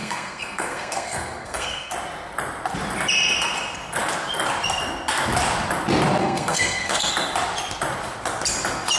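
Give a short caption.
Table tennis rally.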